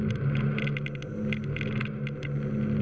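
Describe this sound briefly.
Aluminium work boat's engine running at speed, a steady drone through choppy water, overlaid with wind and splashing spray crackling on the microphone.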